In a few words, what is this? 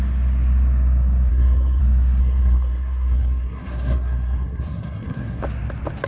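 cardboard box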